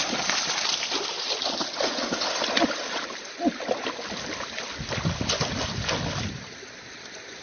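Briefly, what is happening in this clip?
Shallow rocky stream running with a steady trickle.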